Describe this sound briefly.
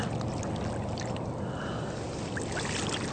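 Water splashing and sloshing as a hooked bass thrashes at the surface beside a float tube.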